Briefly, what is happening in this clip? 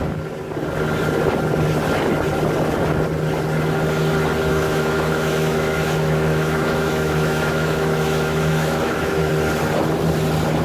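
Motorboat engine running steadily under way, a constant low drone with wind buffeting the microphone.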